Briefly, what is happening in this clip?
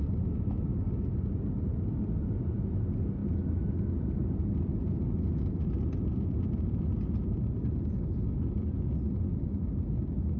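Steady cabin roar of an Airbus A321neo's two Pratt & Whitney PW1133G geared turbofans at takeoff thrust, with rushing airflow, heard from a seat behind the wing as the aircraft lifts off and climbs.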